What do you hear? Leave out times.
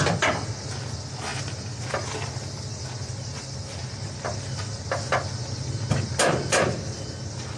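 Scattered knocks, clicks and clanks from hands-on work at a flatbed trailer's deck edge.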